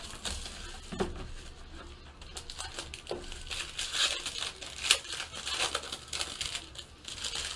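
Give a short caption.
Foil trading-card pack wrapper crinkling and tearing as it is opened, with cardboard box handling, in irregular rustles and crackles.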